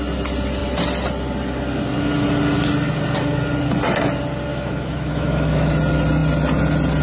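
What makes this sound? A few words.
tree harvester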